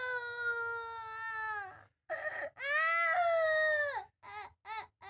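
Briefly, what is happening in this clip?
A toddler crying: long high-pitched wails.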